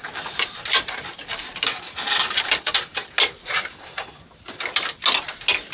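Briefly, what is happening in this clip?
Thin bamboo strips clicking, scraping and rustling against one another as they are threaded through a woven bamboo basket, in irregular bursts with a couple of short lulls.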